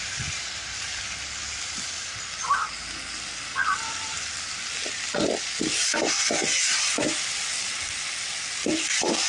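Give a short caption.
Onions and tomatoes frying in oil in a metal kadai with a faint steady sizzle.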